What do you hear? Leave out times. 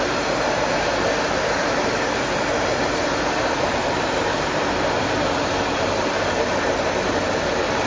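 Francis turbine test rig running under load from its brake drum: a loud, steady noise of water rushing through the turbine together with its machinery, with no distinct tones or knocks.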